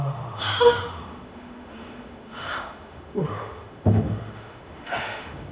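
Scattered short human vocal sounds, gasps and a low call that falls in pitch, with a single sudden thump about three and a half seconds in.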